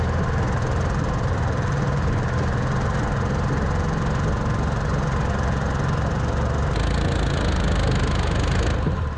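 Argo amphibious ATV's engine running steadily close to the microphone, a low even drone with rattle from the machine over rough ground. The sound shifts slightly about six and a half seconds in and dips briefly just before the end.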